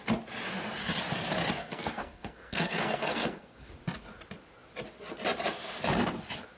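Utility knife slicing through packing tape on a cardboard box, in about three scraping strokes, with a sharp tap just before the first.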